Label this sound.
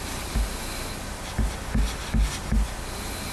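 desk handling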